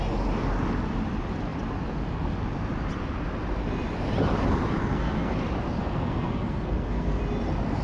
Soundscapes > Urban
20240429 0919 cars phone microfone take1
trafic near Cinema Verde in Viana do Castelo, captured at 2 meters with a phone microfone
atmophere, field